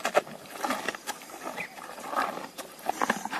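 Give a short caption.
Cow chewing raw vegetables close to the microphone: irregular wet crunching and smacking.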